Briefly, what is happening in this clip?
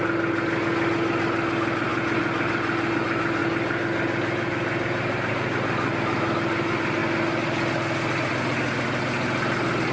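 2005 Shire 320 compact tractor's engine idling steadily with an even hum.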